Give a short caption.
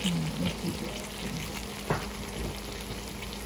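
Mutton karahi sizzling steadily in oil in a nonstick wok as the meat is dry-fried (bhuna) with green chillies, with a few light clicks.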